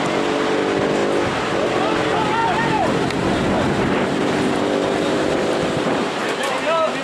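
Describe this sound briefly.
Football match sound: scattered shouts from players and spectators over a constant rush of wind on the microphone.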